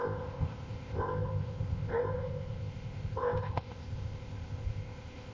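A dog barking four times, short separate barks about a second apart.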